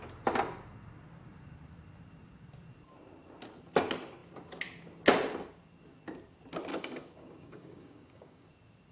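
Sharp plastic clicks and knocks from pulling the ink cartridges out of a Canon PIXUS iX6830 inkjet printer's carriage and lifting the print head's lock lever: two clicks at the start, then a cluster of several from about three and a half seconds in, the loudest near the middle.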